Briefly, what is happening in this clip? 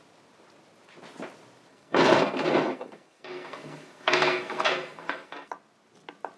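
Motorcycle roller chain rattling and clinking in irregular bursts as it is handled and fed around the sprockets.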